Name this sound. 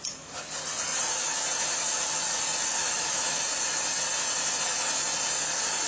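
water tap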